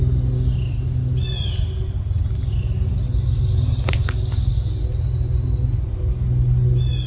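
Outdoor woodland ambience under a steady low rumble. Short bird chirps come about one and a half seconds in and again near the end. In between, a high buzzy trill runs for a couple of seconds, with a single sharp click in the middle of it.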